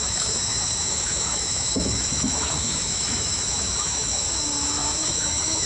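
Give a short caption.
Tropical rainforest insect chorus: several insects buzzing steadily at high pitch.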